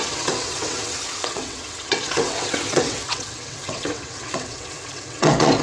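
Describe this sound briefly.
Wooden spoon stirring a potato and aubergine curry in a nonstick pot, with the frying masala sizzling steadily underneath.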